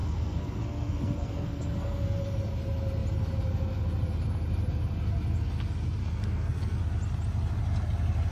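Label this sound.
truck engine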